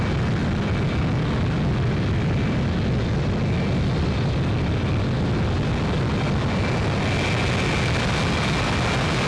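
Boeing E-3A Sentry's four Pratt & Whitney TF33 turbofan jet engines running on the ground as the aircraft rolls slowly. There is a loud, steady low rumble with a thin high whine that grows stronger about seven and a half seconds in.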